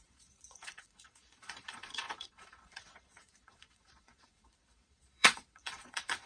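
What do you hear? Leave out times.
Hands handling a doll and its plastic packaging: scattered faint rustles and small clicks.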